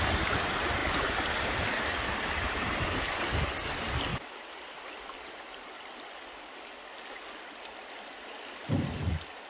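Flowing river water, a steady rushing hiss with uneven low rumbles, that cuts off abruptly about four seconds in. Fainter steady water noise follows, with one brief low rumble near the end.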